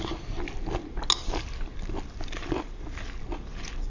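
A person chewing a mouthful of crunchy raw leafy salad close up, with irregular wet crunches throughout.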